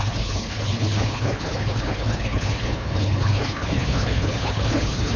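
Water running and splashing steadily, the sound of water being poured over the body in a ritual full-body washing (ghusl).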